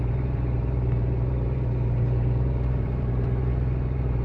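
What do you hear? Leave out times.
New Holland T7060 tractor's six-cylinder diesel running steadily under load while pulling a reversible plough through the ground: a low, even engine drone that holds the same pitch throughout.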